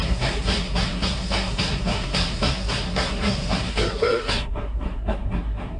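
Darjeeling Himalayan Railway B-class steam locomotive working at close range: a rapid, even beat of exhaust chuffs over a steady steam hiss. A brief pitched tone sounds about four seconds in.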